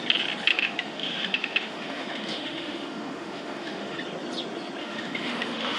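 Countryside ambience: small birds chirping in short, scattered calls, some with quick falling notes, over a low steady background hum.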